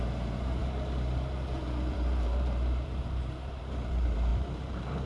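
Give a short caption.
Heavy diesel engine of earthmoving machinery running steadily with a deep, loud hum.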